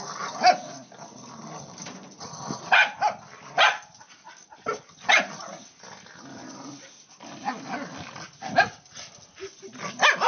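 Corgis barking during rough play with a tetherball: short, sharp single barks a second or more apart, with two in quick succession near the end.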